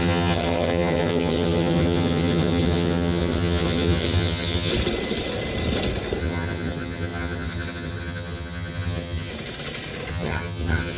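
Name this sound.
motorbike engine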